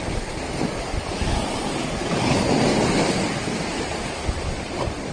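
Wind buffeting the microphone in irregular low gusts over the steady wash of choppy sea waves.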